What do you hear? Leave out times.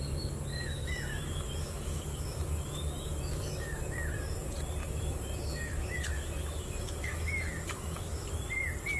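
Rural outdoor ambience.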